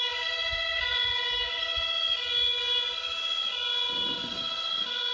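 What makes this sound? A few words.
siren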